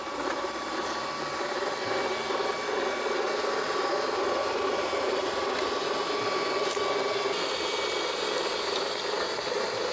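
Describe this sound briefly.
RC4WD Trail Finder 2 scale crawler's electric motor and gearbox whining steadily as it crawls over loose dirt and rocks, with tyres crunching on gravel.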